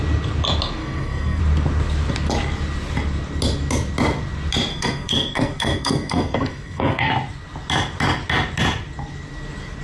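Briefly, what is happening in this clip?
Hand-tool strikes.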